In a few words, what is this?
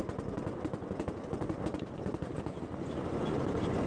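rail speeder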